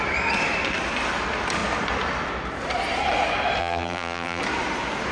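Youth ice hockey game sounds: a few held shouts from players or spectators over the rink's steady background noise, with scattered sharp clicks and knocks of sticks and puck.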